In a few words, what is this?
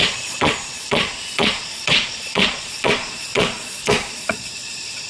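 hammer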